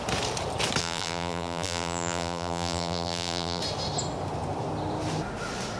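Footsteps crunching through dry leaf litter and snapping twigs during the first two seconds, then fading as the walker moves off. A few short, high songbird chirps over the top.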